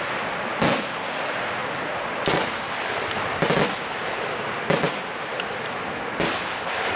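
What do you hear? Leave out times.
Aerial fireworks display.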